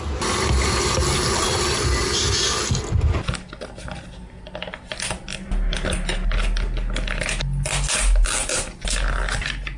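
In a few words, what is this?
water tap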